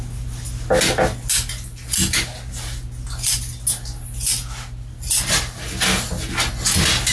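Grooming scissors snipping a Shih Tzu's coat: a string of sharp, irregular snips with pauses between them.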